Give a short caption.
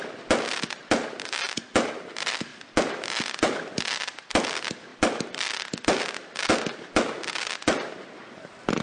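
Geisha 1666 Airforce Display Box, a double-compound firework battery, firing a rapid, continuous barrage of shots and crackling star bursts.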